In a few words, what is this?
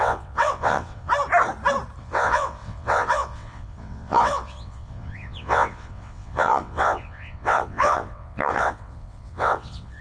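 dog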